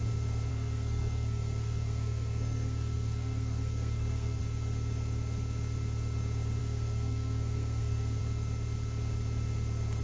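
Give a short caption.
Lycoming IO-360 four-cylinder engine of a 1967 Mooney M-20F idling steadily while it warms up, heard inside the cockpit as a constant low drone.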